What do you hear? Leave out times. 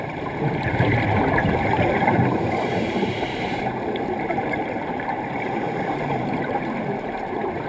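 Underwater sound of scuba diving, muffled by the camera housing: a steady low rumble of water with regulator breathing.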